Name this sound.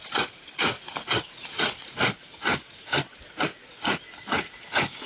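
hoe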